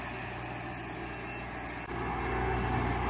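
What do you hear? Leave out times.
Tennant 830-II street sweeper running as it drives, a steady engine note with faint shifting tones.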